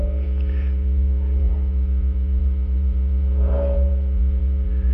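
Steady low electrical mains hum with no speech, with only faint traces of other sound about four seconds in.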